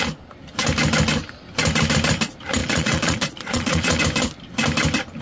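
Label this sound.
sewing machine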